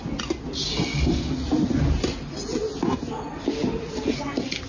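Sesame seeds poured from a steel vessel into an aluminium kadai with a brief rushing hiss, then a metal ladle stirring and scraping the seeds, clinking and knocking against the pan again and again as they are dry-roasted.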